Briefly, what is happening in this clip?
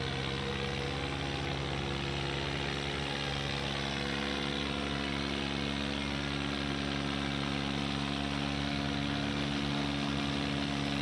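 Diesel tractor engines, a red Swaraj among them, running hard under heavy load in a tractor tug-of-war, the Swaraj's front wheels lifted and its exhaust smoking. A loud, steady drone that holds almost the same pitch throughout.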